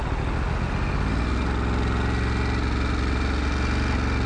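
Ducati Monster's L-twin engine running at a low, steady cruise, its revs rising slightly about a second in and then holding.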